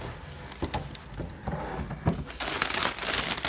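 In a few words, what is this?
tissue paper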